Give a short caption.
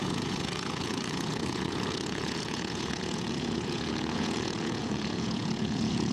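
Engines of a pack of 13 hp racing karts running at speed around the track, blending into a steady, continuous drone.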